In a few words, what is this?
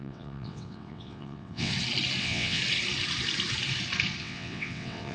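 frying oil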